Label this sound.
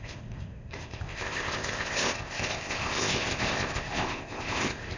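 plastic bag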